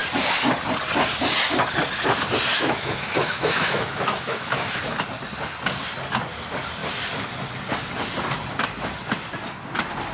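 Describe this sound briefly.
Pennsylvania Railroad 643, a 1901 0-6-0 steam switcher, working slowly past.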